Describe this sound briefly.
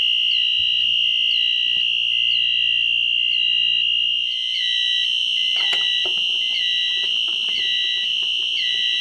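Wheelock (Eaton) LHS3 "AGENT" horn/strobe sounding a steady continuous high-pitched alarm tone, triggered by a Halon release pull station.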